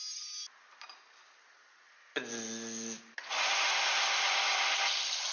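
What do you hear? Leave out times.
Angle grinder cutting steel in several separate runs, its disc whining steadily in the longest one.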